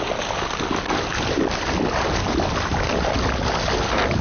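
Steady wind and water noise around a small open fishing boat.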